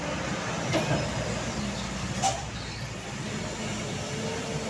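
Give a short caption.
Heavy diesel trucks running in slow traffic.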